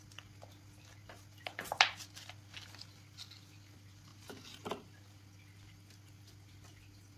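Hands pulling a root ball of loose potting soil out of a thin plastic nursery pot and crumbling the soil: a crackly rustle with a sharp burst about one and a half seconds in and a smaller one about four and a half seconds in, over a low steady hum.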